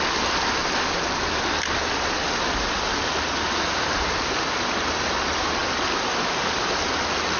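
Creek water running steadily over shallow riffles and rocks, with a single sharp click about two seconds in.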